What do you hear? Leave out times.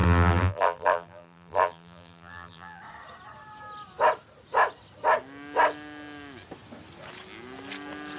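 Road traffic.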